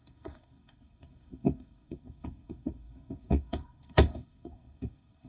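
Scattered small taps and clicks of a Cricut hook tool working a small sublimated insert loose on a tabletop, irregular and light, with one sharper knock about three and a half seconds in.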